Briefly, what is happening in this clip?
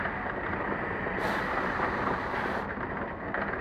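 Muller Martini DS 240 three-knife book trimmer running: steady machine noise.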